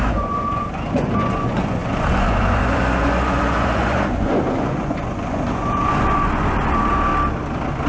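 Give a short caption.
Case 580L Series 2 backhoe's Cummins four-cylinder diesel running as the machine is driven and its loader worked.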